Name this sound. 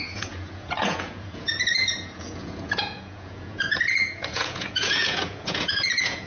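monkey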